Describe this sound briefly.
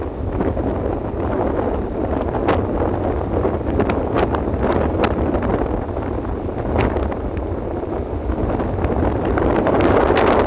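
Wind buffeting the microphone over the low rumble of a moving vehicle, with occasional clicks and knocks.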